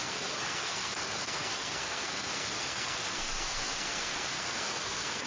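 Steady outdoor rushing hiss, with a brief low thump about two-thirds of the way through and a single sharp click near the end.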